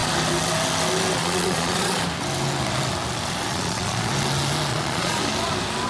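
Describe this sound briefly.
Several demolition-derby car engines revving hard and unevenly, their pitch rising and falling as the cars push and ram one another, over constant loud arena noise.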